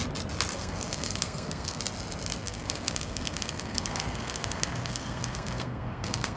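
Electric arc welding on steel: the arc crackles and sputters steadily, stops for about half a second near the end, then strikes again.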